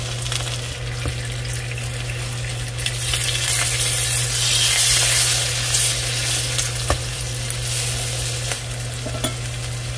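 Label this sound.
frying food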